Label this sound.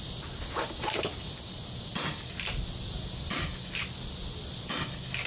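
BB pistol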